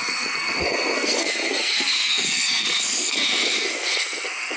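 Small electric air pump running with a steady high whine while it inflates a sleeping pad, its pitch sagging slightly as the pad fills, with fabric rustling from handling the pad.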